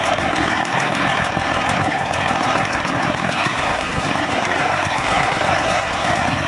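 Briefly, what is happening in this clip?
2003 Detroit Diesel Series 60 12.7-litre inline-six turbo diesel starting up.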